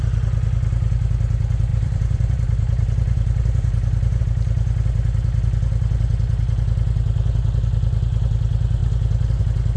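Side-by-side UTV engine idling steadily with a low, even pulse.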